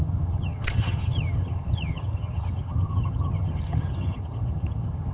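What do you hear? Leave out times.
Wind rumbling on the phone's microphone, with birds calling now and then and a few sharp clicks, one of them a golf club striking the ball on a long approach shot.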